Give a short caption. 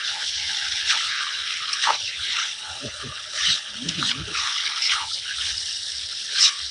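Chicken pieces frying in oil in an iron kadai: a steady sizzle with scrapes and clicks from stirring.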